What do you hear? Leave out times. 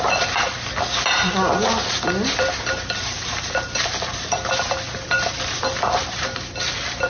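Gloved hand tossing butter-coated chicken wings in a glass mixing bowl: steady wet squishing and crackling, with a few sharper knocks of wings against the glass.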